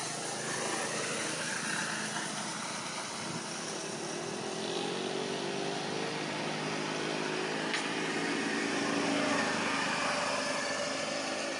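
Engine of a passing motor vehicle, a low hum that swells over several seconds and then fades, over a steady background hiss. A single sharp click partway through.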